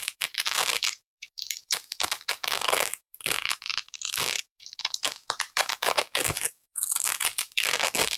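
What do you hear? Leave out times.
Hook-and-loop (Velcro) fastener being ripped apart again and again close to the microphone.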